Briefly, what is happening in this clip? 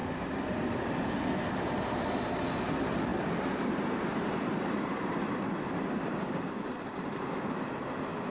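Diesel-hauled passenger train passing at speed: a loud rumble of engine and rolling wheels.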